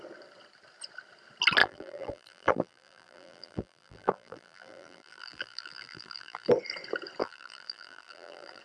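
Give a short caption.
Water heard through a submerged camera.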